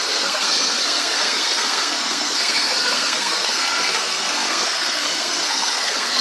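Steady ambient hubbub of a crowded mall concourse: many blended, indistinct voices and general noise echoing in a large hard-surfaced hall, with a few faint high-pitched sounds from children.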